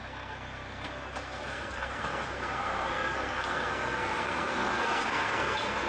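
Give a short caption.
A vehicle's engine idling steadily.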